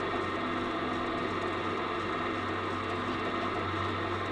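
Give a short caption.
Pillar drill running steadily, spinning a cork-tipped dowel pressed onto an aluminium panel with valve grinding paste to engine-turn swirl patterns into it.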